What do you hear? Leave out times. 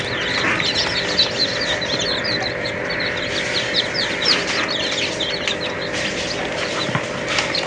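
A flock of young chicken chicks peeping nonstop, many short high chirps overlapping, with a steady low hum underneath.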